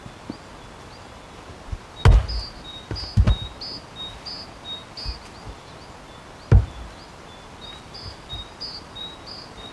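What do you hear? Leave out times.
Fiskars X25 splitting axe chopping firewood, one-handed.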